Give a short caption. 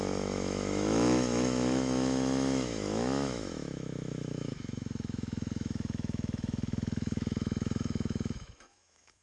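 Snow vehicle's engine under load in deep snow, its pitch rising and falling repeatedly with the throttle.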